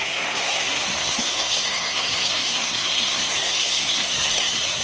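Steady outdoor rushing, hissing noise, even throughout and brightest in the upper range, with no distinct events.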